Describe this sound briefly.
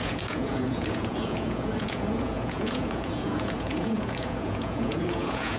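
Yellow padded paper mailer being handled and torn open: paper crinkling and tearing in scattered sharp crackles.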